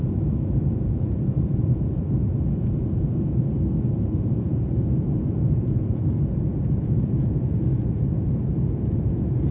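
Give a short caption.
Steady low drone inside the passenger cabin of a Boeing 737 MAX 8 climbing after takeoff: its CFM LEAP-1B engines and the airflow over the fuselage, unchanging in level.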